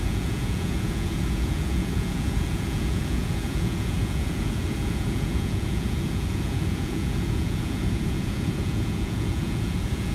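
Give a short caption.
Cabin noise of a Boeing 757-200 on final approach, heard from a window seat beside the wing-mounted jet engine: a steady low rumble of airflow and engine, with a faint steady whine over it.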